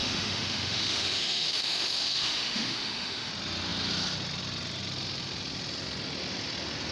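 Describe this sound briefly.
Petrol string trimmer (brush cutter with nylon line) engine running with a steady high whine, while road traffic passes.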